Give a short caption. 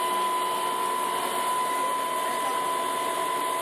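Plastic zipper-making machine running steadily: an even mechanical hum with a constant high whine and air hiss.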